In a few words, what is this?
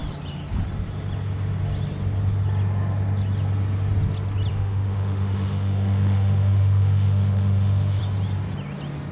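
hum and birds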